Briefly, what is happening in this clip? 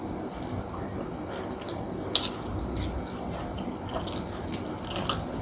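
A person chewing and biting mouthfuls of spicy instant noodles.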